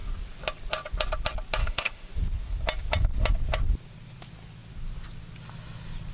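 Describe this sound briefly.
Knife chopping soft tender coconut flesh into small pieces.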